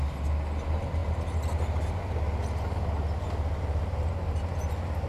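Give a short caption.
Heavy diesel construction machinery running steadily, a deep low rumble throughout with faint scattered clicks above it.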